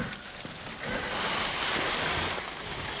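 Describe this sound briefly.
Small RC crawler's electric motor and geared drivetrain whining, the pitch rising and falling with the throttle, over scraping and crunching as the truck crawls. Several sharp knocks come as it bumps over roots.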